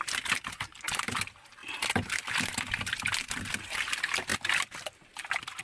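Water lapping and slapping against the hull of a small wooden boat: a rapid, irregular patter of small splashes and knocks.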